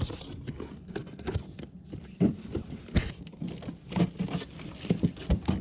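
Irregular knocks, clunks and rustles of gear being handled: a plastic cooler opened and a cardboard box pulled out of it, with a few louder knocks in the middle.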